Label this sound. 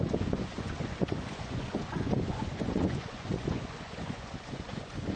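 wind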